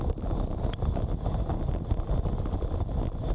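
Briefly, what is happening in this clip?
Steady wind buffeting on the microphone of a handlebar-mounted action camera on a road bike moving at about 55 km/h, with the hiss of bicycle tyres on a wet road.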